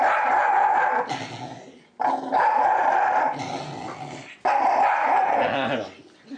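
Shiba Inu growling and crying out in protest while being handled into a winter vest: four long, loud growling cries, each a second or two long, the last starting near the end.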